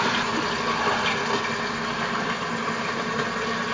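Kupaty sausages sizzling in a covered frying pan on the stove, a steady even hiss.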